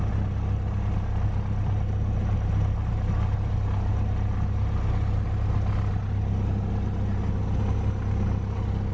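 Cessna Skyhawk's piston engine and propeller running steadily at low power, a constant drone heard from inside the cabin.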